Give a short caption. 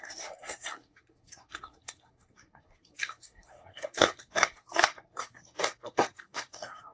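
Close-miked chewing and crunching of stuffed green chili kimchi.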